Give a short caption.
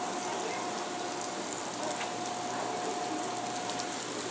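Steady rush of water splashing from a fountain-like water feature.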